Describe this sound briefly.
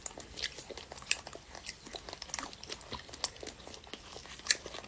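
Close-up chewing and biting of fresh strawberries: irregular wet mouth clicks and soft crunches throughout.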